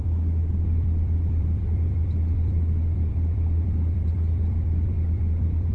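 Steady low hum with a faint hiss, and two faint ticks near the middle.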